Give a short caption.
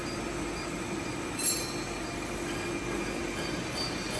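TK6513 CNC floor-type horizontal boring mill running.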